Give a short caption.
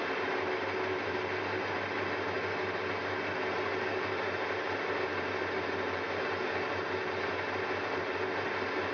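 Colchester Triumph 2000 lathe turning a long shaft with the tool chattering in the cut: a steady tone over the machine's running noise.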